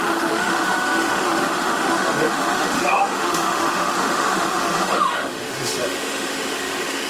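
CNC vertical milling machine running, a steady mechanical whir with faint steady tones, and a brief falling whine about five and a half seconds in.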